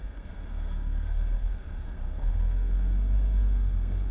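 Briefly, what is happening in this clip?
BMW M135i's turbocharged straight-six with M Performance exhaust running at low revs, heard inside the cabin as a low, steady rumble while the car rolls slowly.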